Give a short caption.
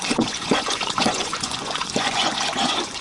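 Kitchen knife slicing raw pork on a wooden chopping board.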